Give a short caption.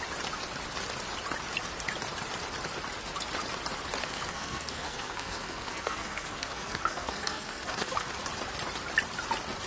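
Steady rain falling, with scattered individual drops ticking.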